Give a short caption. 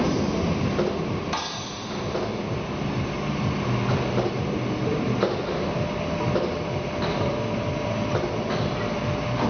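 Hydraulic drive of a CNC four-roll plate rolling machine running as its hydraulic side support arms lower, a steady machine noise with a faint steady whine at times. A few sharp metal knocks come through.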